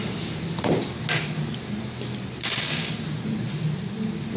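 A few sharp clicks and taps as a clear plastic ruler and a marker are handled and set down on paper, with a short scrape about two and a half seconds in as the ruler is slid into place.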